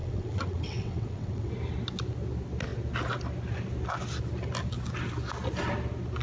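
Small clicks and taps of plastic LEGO bricks being handled and pressed onto a round LEGO plate, with a few soft rustles; the sharpest clicks come about two and a half and five seconds in.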